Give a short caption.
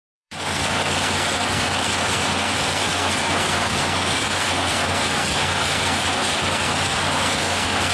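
Automatic wire nail making machine running at production speed, turning out nails: a loud, steady, rapid mechanical clatter over a steady low hum.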